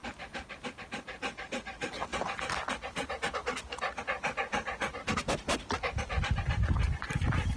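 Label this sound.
dog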